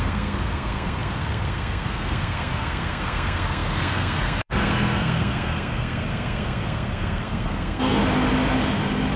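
Steady city street traffic: the continuous rumble of passing car and motorbike engines. A brief dropout comes about four and a half seconds in, and a nearer engine hum sets in about seven and a half seconds in.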